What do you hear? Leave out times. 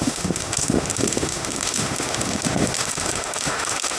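Old wooden furniture burning in a big open fire, crackling with sharp pops at irregular intervals.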